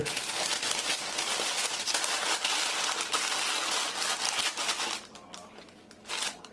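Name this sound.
paper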